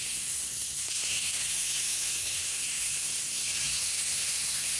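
Mahi mahi fillets sizzling on a hot oiled grill pan: a steady high hiss that grows louder about a second in as another fillet is laid down.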